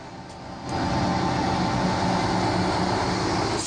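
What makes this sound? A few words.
air horn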